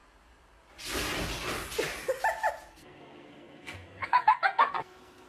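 A person laughing: a few short rising vocal sounds over a stretch of hiss, then a quick run of short laughing bursts about four and a half seconds in.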